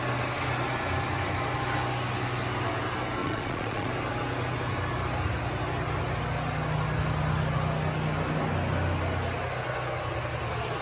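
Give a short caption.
An engine running steadily, a continuous low hum whose pitch shifts up and down now and then.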